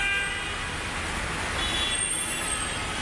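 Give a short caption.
Steady background din of road traffic, with drawn-out horn-like tones coming and going over it.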